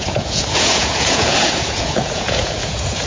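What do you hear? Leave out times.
Long-handled hoe chopping and scraping dry, clumpy soil, with clods dropping onto plastic mulch film, in irregular knocks and scuffs, and footsteps on the dirt. The soil is being heaped along the film's edges to hold the sheet down.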